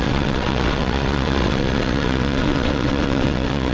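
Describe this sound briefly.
BMW R1250GS boxer-twin engine running through an SC-Project SC1-R GT aftermarket exhaust under riding load, its revs rising and falling steadily as the bike is ridden along a winding road.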